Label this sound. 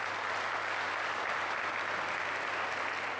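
applause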